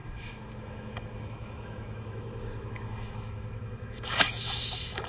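A steady low motor hum, and about four seconds in a sharp slap with a short hiss of water as a smallmouth bass is dropped back into the lake.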